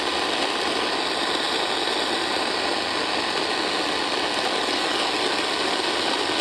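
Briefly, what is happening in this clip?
AM radio receiver hissing with static on a frequency carrying no audible programme.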